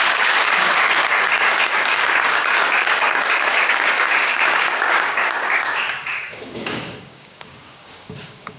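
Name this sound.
applause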